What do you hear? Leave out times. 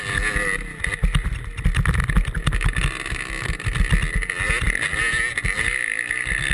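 Motocross bike engine running hard from an onboard camera, its revs rising and falling as the rider works the throttle, with wind buffeting the microphone.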